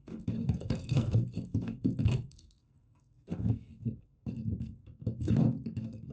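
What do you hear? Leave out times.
Burned copper windings being torn out of a 1 HP water pump motor's stator with pliers: irregular bursts of tearing and scraping, with occasional knocks of metal on metal.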